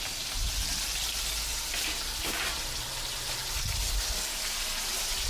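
Buttermilk-marinated chicken quarters frying in a pan of hot oil, a steady sizzle. About two and a half seconds in there is a single sharp metal clack as a wire cooling rack is set down on a foil-lined sheet pan.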